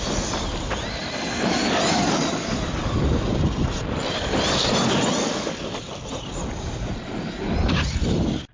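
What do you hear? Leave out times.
1/8-scale Arrma Kraton EXB RC truck with a 4092-size brushless motor, whining as it accelerates and backs off in several swells, mixed with tyre noise on the rough pavement.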